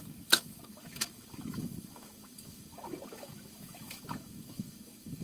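Uneven low rumble of water and wind around a small fishing boat, broken by a few sharp knocks, the loudest about half a second in.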